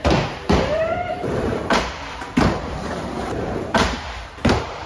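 Skateboard hitting a wooden mini ramp: a series of about eight sharp clacks and thuds from the deck and wheels landing and slapping on the ramp surface, with wheels rolling between them.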